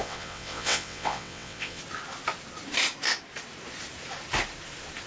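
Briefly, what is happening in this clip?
A series of about a dozen sharp hand claps and snaps at uneven intervals, not in a steady rhythm.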